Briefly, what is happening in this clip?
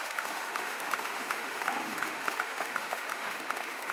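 Audience applauding loudly.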